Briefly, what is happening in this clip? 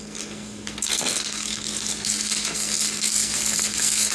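Toppling dominoes: dense runs of rapid clicking and clattering as chains fall, in several bursts separated by quieter stretches, under a steady low electrical hum.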